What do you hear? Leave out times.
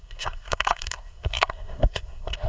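A dog's muzzle plunging into shallow pool water.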